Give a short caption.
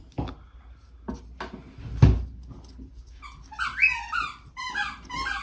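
Soft clicks and taps of handling on a countertop.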